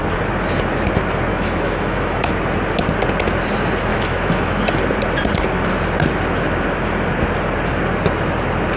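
Computer keyboard keys and a mouse clicked a few times: a cluster about two and a half seconds in, a few more around five and a half seconds in and one near the end. Under them is a steady hiss with a low mains hum.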